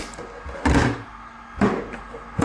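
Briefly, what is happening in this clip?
A freshly 3D-printed PLA phone case being flexed and popped off a PET build sheet on the printer's plate: a run of sharp clicks and crackles.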